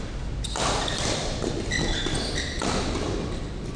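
Badminton rackets hitting a shuttlecock during a doubles rally: two sharp smacks about two seconds apart, with fainter hits in between.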